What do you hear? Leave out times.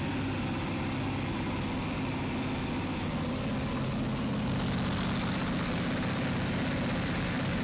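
Chevrolet small-block V8 fitted with twin turbochargers, running loud and steady on a first test run without boost, to check that every cylinder fires.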